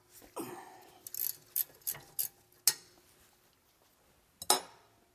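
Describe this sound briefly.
Scattered metal-on-metal clinks and a scrape from a ratcheting wrench and a loosened 18 mm brake caliper bracket bolt being unthreaded and handled.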